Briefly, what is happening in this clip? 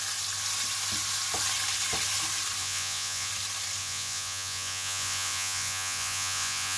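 Skinless chicken pieces frying in a pan with a steady sizzle.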